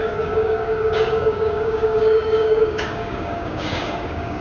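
A Meitetsu limited express train's horn holds one long steady note, which stops about three seconds in. Under it runs the steady running noise of the train, with a few sharp clacks.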